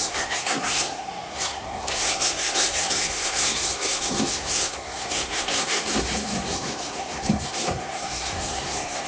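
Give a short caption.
Hand sanding a car's steel rear body panel with sandpaper: quick back-and-forth strokes in a steady rhythm.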